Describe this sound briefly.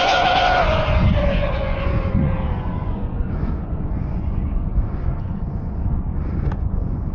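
Radio-controlled speed-run car driven by three brushless electric motors on 8S batteries making a high-speed pass.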